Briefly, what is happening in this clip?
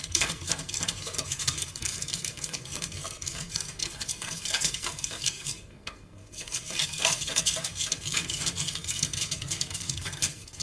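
Wire whisk stirring briskly in a stainless steel bowl of hot water, dissolving African black soap that still has a few lumps left: a fast clatter of wire against metal and liquid.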